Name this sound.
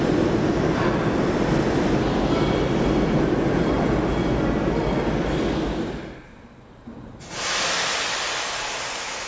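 locomotive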